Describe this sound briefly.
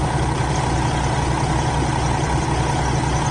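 A Kenworth T680's PACCAR 455 hp diesel engine runs as the truck moves.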